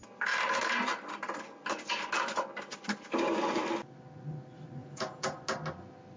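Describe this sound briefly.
Metal lathe running and turning a steel bar, a steady machine whine with cutting hiss.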